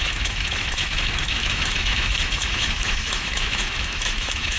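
Rolling noise of a horse-drawn jog cart at a trot: wind buffeting the cart-mounted camera as a heavy, uneven low rumble, with wheel and road noise and faint, rapid clicks of hooves.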